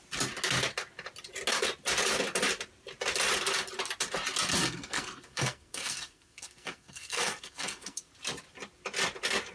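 Irregular scratchy rustling and clattering of small objects being handled at a workbench, in short bursts of under a second each, about a dozen of them.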